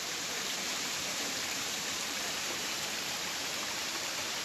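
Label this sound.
stream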